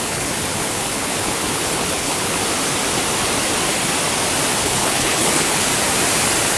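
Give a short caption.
Mountain waterfall, white water cascading over boulders, giving a loud, steady rush of water.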